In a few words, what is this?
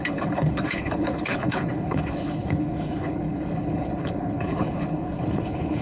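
tool on latch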